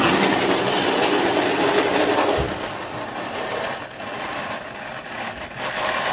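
Small electric motor of an old model train locomotive whirring as it strains to pull carriages up a grade, its wheels struggling for grip. The whir drops in level about two and a half seconds in and picks up again near the end.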